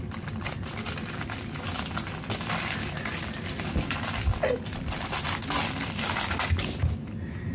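Plush fish cat toy crinkling as a cat claws and bites at it, with a few dull thumps mixed in; the crinkling stops about a second before the end.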